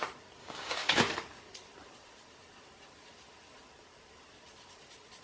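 A few clatters and knocks of small items being picked up and set down on a hard surface, the loudest a sharp knock about a second in, followed by quiet room tone.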